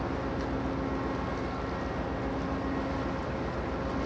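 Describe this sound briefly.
Container RoRo ship under way, its engines giving a steady drone with a faint hum, over a hiss of wind and water.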